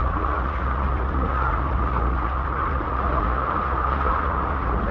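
A boat under way with its engine running at a steady hum, over the constant rush of the bow wave through the water.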